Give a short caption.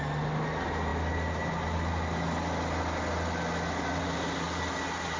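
Great Western Railway diesel multiple-unit train passing close.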